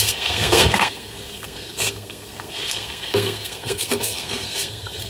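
Hands spreading wood glue over cut pieces of birch plywood, a soft scratchy rubbing, with a few light knocks as the pieces are handled on the workbench.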